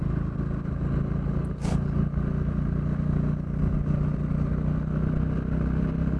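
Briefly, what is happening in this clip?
Bajaj NS 160's single-cylinder engine running steadily under load as the motorcycle climbs a ghat road in fifth gear.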